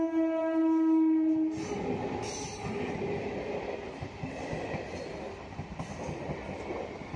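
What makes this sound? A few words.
train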